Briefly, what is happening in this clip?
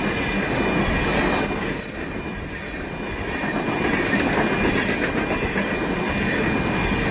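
Union Pacific diesel locomotive's air horn sounding for the grade crossing.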